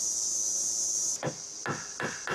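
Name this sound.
impact driver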